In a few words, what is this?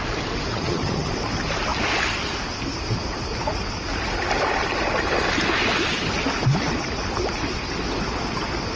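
sea waves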